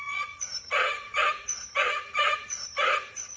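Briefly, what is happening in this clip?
Donkey braying: one long held note.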